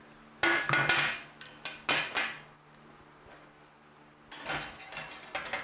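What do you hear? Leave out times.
Welded steel wire panel clanking and rattling in three bouts as it is handled and bent into a tomato cage.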